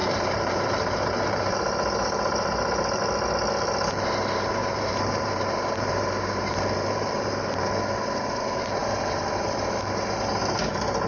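Benchtop drill press running, its twist bit drilling a small hole through a metal bolt clamped in a vise. There is a single sharp click near the end.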